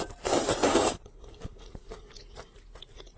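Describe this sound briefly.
Close-miked eating of spicy noodle soup with tofu.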